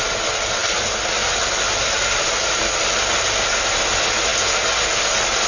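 Brinjal, potato and onion frying in oil in a steel pot on a gas stove: a steady sizzle, with a brief knock just after the start.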